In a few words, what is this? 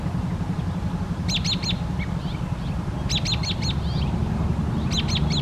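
bird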